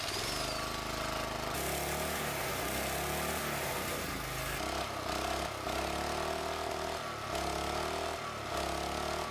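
Small single-cylinder engine with a see-through cylinder head running on charcoal lighter fluid in place of gasoline, its pitch swelling and sagging every second or two.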